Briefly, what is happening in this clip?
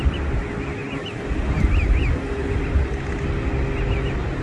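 Wind rumbling on the microphone, with Canada goose goslings peeping faintly again and again.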